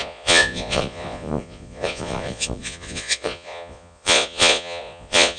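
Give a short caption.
Beretta 92F 9mm pistol fired in rapid strings of several shots with short pauses between strings. Some hits leave a brief ringing from steel plate targets.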